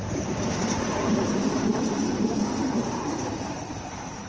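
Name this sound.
tram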